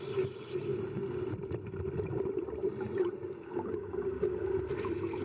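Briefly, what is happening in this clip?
Muffled underwater sound: a steady low drone.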